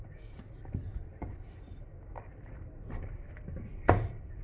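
Dough being kneaded by hand in a stainless steel bowl, oil being worked into it: irregular dull presses and knocks of the dough and knuckles against the metal, with one loud thud about three and a half seconds in.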